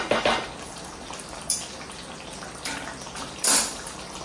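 Wet drips and splutters from a chicken and potato curry simmering in a pot: a few separate short sounds, the loudest a little before the end.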